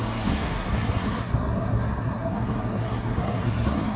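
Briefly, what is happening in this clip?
Several BNSF diesel locomotives working together at the head of a train, their engines running with a steady low hum and rumble that grows louder as they pass close by.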